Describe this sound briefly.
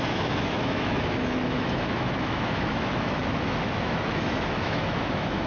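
Steady vehicle noise: idling trucks and traffic, an even unbroken rumble with a low hum under it.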